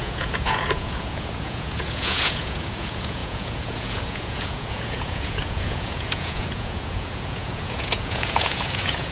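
An insect chirping in a regular, evenly spaced high rhythm over faint outdoor background, with a few scuffing steps near the end.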